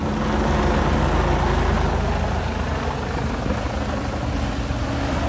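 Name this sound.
helicopter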